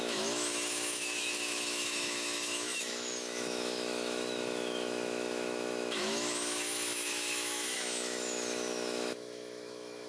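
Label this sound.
circular saw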